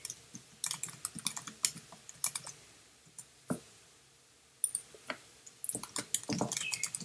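Typing on a computer keyboard: quick, irregular keystrokes that stop for a couple of seconds in the middle and come faster near the end.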